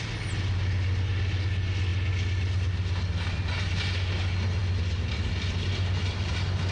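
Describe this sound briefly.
Diesel freight train rolling past.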